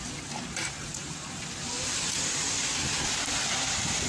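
Liquid poured from a bottle splashing over live lobsters in a metal steamer pot, a steady rushing hiss that grows louder over the last few seconds. Two sharp clicks about half a second in, and a few dull knocks near the end.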